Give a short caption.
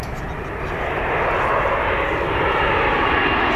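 Jet noise of an ANA Boeing 787-8 Dreamliner's twin Rolls-Royce Trent 1000 turbofans on final approach, gear down, passing low overhead.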